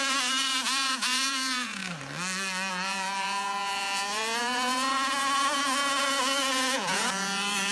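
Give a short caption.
A two-stroke chainsaw engine in an RC powerboat runs at high speed.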